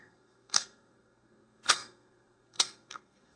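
Springfield XD Mod.2 9mm pistol being cleared by hand: three sharp metallic clacks about a second apart as its slide and magazine are worked, and a softer click near the end.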